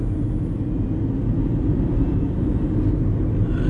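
Steady low rumble of a car driving along, with engine and road noise heard from inside the cabin.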